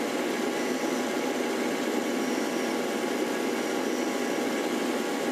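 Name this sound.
lathe cutter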